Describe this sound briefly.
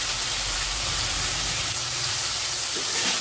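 Potato chunks sizzling in hot oil in a metal wok (kadai), a steady frying hiss.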